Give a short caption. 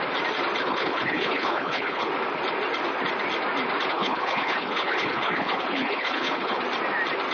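Paper pages of a paperback manga volume being handled and turned by hand.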